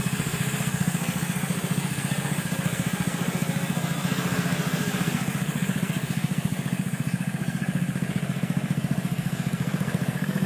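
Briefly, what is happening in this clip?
Gilera Runner VXR 200 scooter's single-cylinder four-stroke engine idling steadily, with an even, rapid exhaust pulse.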